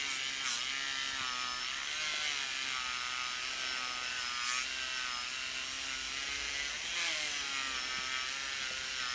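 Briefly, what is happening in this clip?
Worx WX739 MakerX brushless rotary tool running at its lowest speed, a felt polishing wheel buffing a metal ring with polishing paste. Its steady whine wavers up and down in pitch as the wheel is pressed against the metal.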